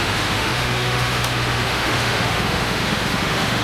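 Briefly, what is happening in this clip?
Small bulldozer's diesel engine running steadily while it pushes dirt and stone, its low note shifting a few times, under a steady hiss of rain.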